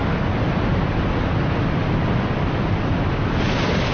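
Steady rushing roar of a nearby waterfall. About three and a half seconds in it gets louder and hissier.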